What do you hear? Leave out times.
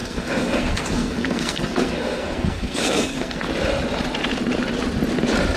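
Mountain bike rolling along a dirt singletrack trail.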